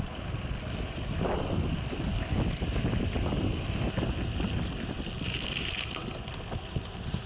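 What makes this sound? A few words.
wind noise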